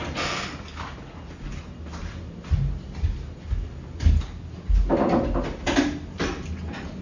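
Scattered clicks of chopsticks against tableware during a meal, with a few dull thumps around the middle.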